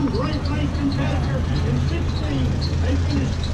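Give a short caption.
Huge 900-cubic-inch six-cylinder engine of a 1918 boat-tail race car running slowly at a steady low note, with voices around it.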